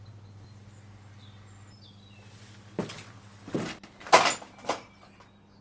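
Four heavy footsteps on a hard floor, about half a second apart, the third the loudest, over a low steady hum with faint bird chirps in the first half.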